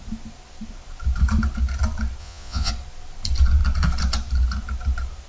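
Typing on a computer keyboard: two runs of keystrokes, the first starting about a second in, the second about three seconds in.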